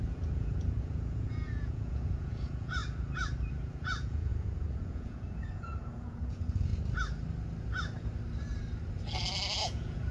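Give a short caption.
Wind buffeting the microphone with a steady low rumble, while birds call in quick runs of three or four short notes.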